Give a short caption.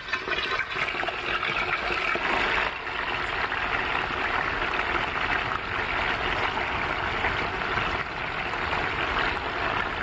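Masala-coated chicken pieces deep-frying in a wide pan of hot oil, with more pieces dropped in by hand: a loud, steady sizzle.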